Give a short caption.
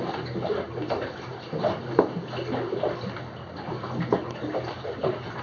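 Waves slapping and splashing irregularly against the hull of a small solar-electric boat under way on choppy water, heard from inside its cabin, with a faint steady hum beneath.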